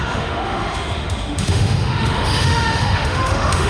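A volleyball bouncing several times on a hardwood gym floor, in the second half, over indistinct chatter of players and spectators echoing in the gym.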